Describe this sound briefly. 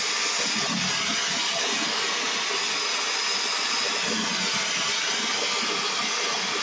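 Air-acetylene brazing torch flame burning steadily against a copper refrigerant line joint, an even rush of noise that holds at one level throughout.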